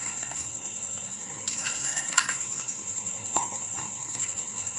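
Cold water poured from a steel pitcher over ice cubes in glasses, trickling and splashing, with a few light clicks.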